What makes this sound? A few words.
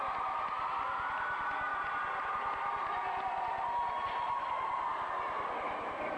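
crowd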